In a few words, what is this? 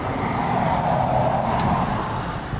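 car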